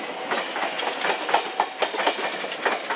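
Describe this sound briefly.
KRL electric commuter train passing close by at low speed.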